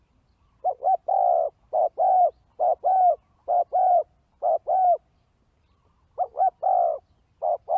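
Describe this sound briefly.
Spotted doves cooing.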